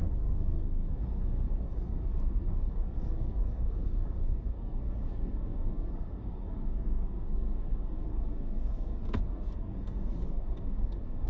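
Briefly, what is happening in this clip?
Toyota Land Cruiser Prado driving slowly: a steady low engine and road rumble, with a few short clicks and knocks.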